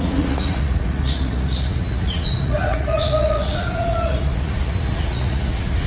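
Outdoor ambience: small birds chirping in short high notes over a steady low background rumble, with a rooster crowing far off in the middle. A single sharp click comes near the end.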